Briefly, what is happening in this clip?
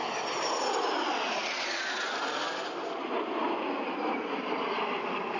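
Two Aero L-39 Albatros jet trainers flying by in close formation, their jet engines running with a whine that sweeps down in pitch as they pass.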